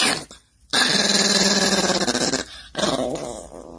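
Small long-haired dog growling: a short growl at the start, a long drawn-out growl about a second in, and a third that fades away near the end. It is grumbling at being woken up.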